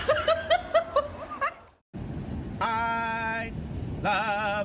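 A dog's quick, high yips, several in a row, then after a brief silence a long held note and a wavering one from a husky and a man howling and singing together.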